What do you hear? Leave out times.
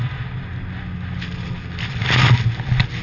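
2008 Ski-Doo Summit 800 two-stroke snowmobile engine. For most of the first two thirds its pitch rises and falls with short blips of throttle.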